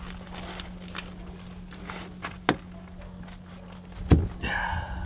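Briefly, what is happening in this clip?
Tire plug being pushed into a punctured all-terrain tire with a T-handle insertion tool: small scrapes and clicks of the tool working in the rubber.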